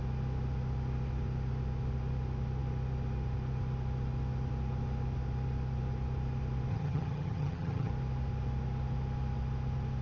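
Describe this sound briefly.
Steady, unchanging low mechanical drone, like a motor or engine running at constant speed, with a constant mid-pitched tone over the low hum.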